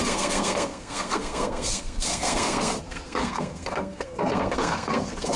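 Scrubbing a metal grill grate with bleach and soap powder: irregular rubbing, scraping strokes with short pauses.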